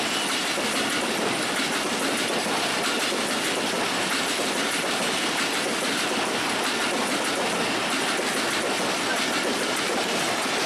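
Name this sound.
passenger train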